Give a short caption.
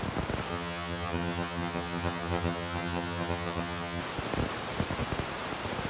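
Steady hiss with dense, irregular crackling, like static.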